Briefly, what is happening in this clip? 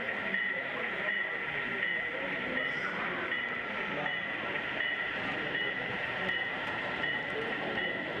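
Sound-equipped HO-scale Southern Pacific diesel locomotive model running with a freight train.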